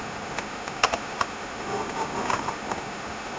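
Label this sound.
computer keyboard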